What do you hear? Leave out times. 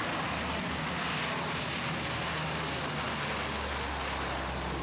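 Lockheed C-130 Hercules' four turboprop engines at takeoff power as the aircraft lifts off and climbs out: a loud, steady engine noise with a low propeller hum beneath it.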